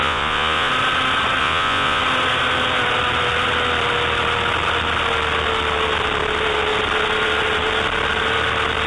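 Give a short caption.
Honda CBR250RR's 250 cc inline-four engine running at high revs under race throttle, over a steady rush of noise.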